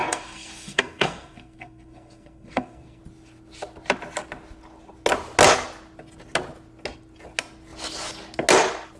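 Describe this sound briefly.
Bottom cover of a Dell Inspiron 13 2-in-1 laptop being pried off with a guitar pick: a string of irregular sharp snaps and clicks as the edge clips release one by one, with brief scraping between them.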